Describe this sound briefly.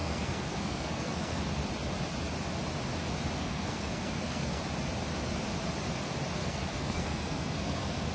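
Floodwater in a swollen river rushing past: a loud, steady rush of fast water that does not let up.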